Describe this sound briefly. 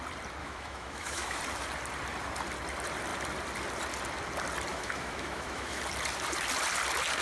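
Scissors cutting through kraft cardstock in long strokes, a soft rasping that swells now and then, over a steady hiss and a low hum.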